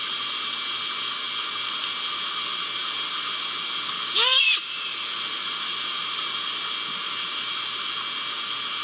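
Great horned owl giving one short call that rises in pitch, about four seconds in, over a steady hiss and hum.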